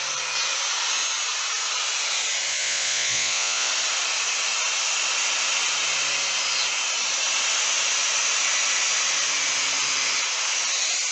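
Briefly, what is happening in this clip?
Electric angle grinder with a thin cutting disc running steadily while cutting into a cast garden-ornament heron piece.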